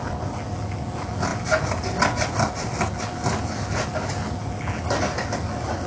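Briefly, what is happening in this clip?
Small irregular clicks and rustles of hands handling craft materials, over the steady hum of a ceiling fan.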